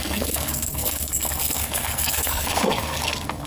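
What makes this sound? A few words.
fish splashing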